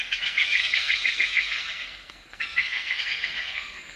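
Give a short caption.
Oriental pied hornbills calling.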